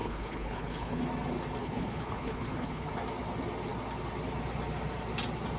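Vehicle engine and road noise heard from inside the cab as it rolls slowly forward, a steady low hum with one short click near the end.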